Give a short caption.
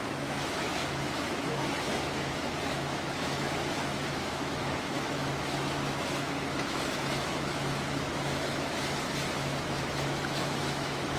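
A boat's engine running steadily at low speed with a low hum, under a constant rush of water and wind.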